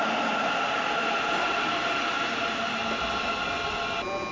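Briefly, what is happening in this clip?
Sapporo subway 8000 series rubber-tyred train braking into the platform, its IGBT-VVVF inverter sounding several steady electric tones over the rolling noise.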